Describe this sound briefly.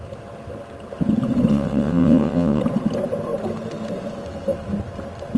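Scuba diver breathing through a regulator underwater.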